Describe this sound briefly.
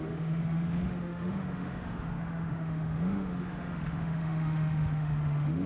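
2014 Scion FR-S's flat-four boxer engine through a Borla straight-pipe exhaust, revving up and dropping back again and again as the car is driven hard.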